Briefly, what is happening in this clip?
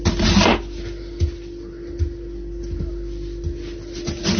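Kitchen knife slicing an onion into rings on a cutting board: three separate cuts, each a short crisp crunch through the onion. A faint steady hum runs underneath.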